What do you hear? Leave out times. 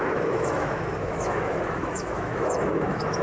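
Jet noise from an AMX's single Rolls-Royce Spey turbofan as the jet flies past with its landing gear down on approach.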